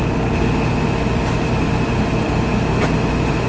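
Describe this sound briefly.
Window air conditioner running with a steady, even hum and a faint steady whine over it.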